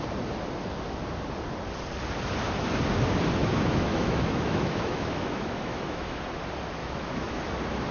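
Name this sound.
ocean waves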